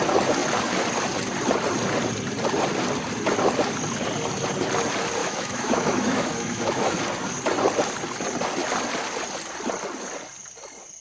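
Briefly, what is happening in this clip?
Horses wading through shallow river water, splashing irregularly, over a steady high-pitched whine.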